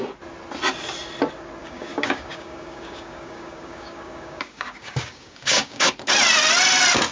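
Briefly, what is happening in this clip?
Power drill-driver driving screws into a wooden strip in several short runs, the motor's whine wavering in pitch as it loads up. Clicks and knocks of parts being handled come between the runs.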